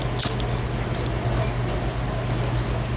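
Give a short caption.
Someone taking a hit from a small hand pipe.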